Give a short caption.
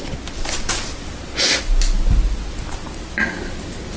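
Wrapper of a trading card pack being torn open and crinkled.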